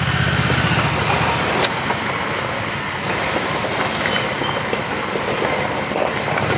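Yamaha Grizzly 700 ATV's single-cylinder engine running at low speed, louder at the start and again near the end, with scattered clicks and knocks.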